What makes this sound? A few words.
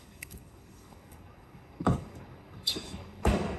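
tapping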